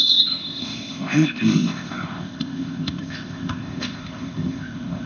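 A football kicked with a sharp thud, followed by a brief high ringing tone lasting under a second. About a second and a half later comes a short shout from a player, then only faint background chatter.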